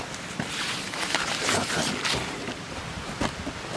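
Rustling and crunching from someone moving about on gravelly ground, with a scatter of short clicks and knocks that are busiest in the middle.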